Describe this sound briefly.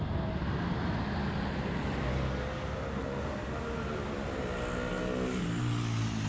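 Road traffic.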